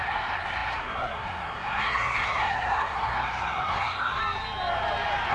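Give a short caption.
Football crowd in the stands shouting and cheering, many voices overlapping at a steady level.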